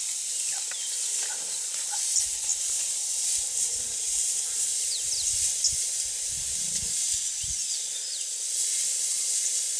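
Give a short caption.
Bush ambience.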